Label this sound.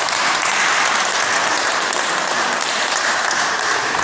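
applause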